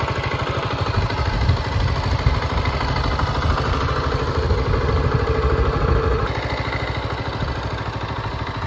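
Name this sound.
motorcycle engine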